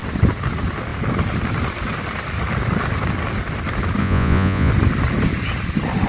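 Wind buffeting the microphone, a gusty low rumble, over the steady wash of small sea waves breaking on the shore.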